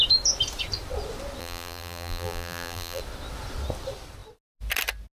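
Small birds chirping a few times in the first second over a steady low rumble. The sound then drops out, and a short loud burst comes near the end before total silence.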